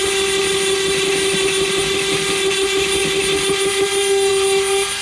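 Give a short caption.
Dremel rotary tool running at high speed with a steady whine while its engraving bit cuts into dry, weathered wood.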